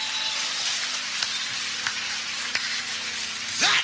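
Congregation applauding, a steady clatter of many hands after the preacher's climactic line.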